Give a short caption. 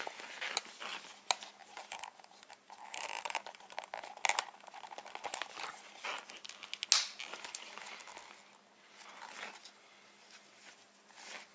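Plastic clicks, scraping and crinkling as a replacement lens is pressed into a motocross goggle frame and the frame is flexed and handled. Scattered sharp clicks.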